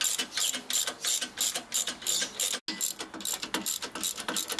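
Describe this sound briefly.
Hand ratchet with a 19 mm socket clicking as it is swung back and forth to tighten the bolt through a sway bar end link's Heim joint.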